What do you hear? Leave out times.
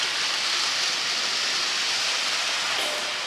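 HO scale model train rolling along its track, a steady hiss-like running noise of wheels on the rails.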